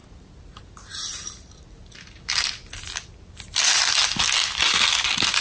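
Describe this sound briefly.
Small plastic slime add-in containers being handled, with scattered sharp clicks and taps.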